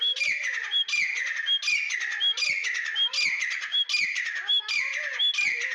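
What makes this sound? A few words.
grey francolin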